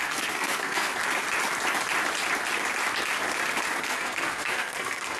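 Applause from a small group of people clapping: a dense patter of hand claps that holds steady and thins out near the end.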